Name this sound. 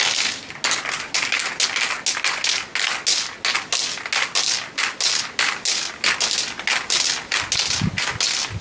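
spray paint can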